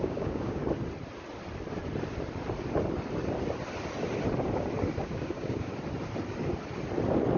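Strong, gusty wind blowing on the microphone and through the tossing trees, with a stronger gust near the end.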